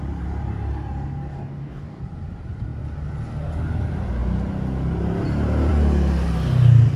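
A motor vehicle passing close by, its engine and road noise building gradually to a peak about six and a half seconds in, then easing off.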